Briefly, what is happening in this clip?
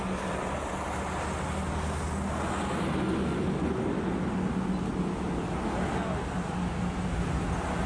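Vehicle engines and road traffic running under a steady rushing noise, with a low engine hum that shifts in pitch now and then.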